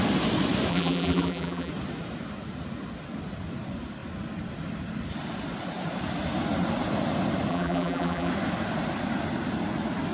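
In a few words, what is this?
ocean waves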